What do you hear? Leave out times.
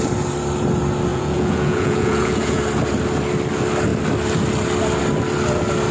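A small boat's outboard motor running steadily at cruising speed, with wind buffeting the microphone and water rushing past the hull.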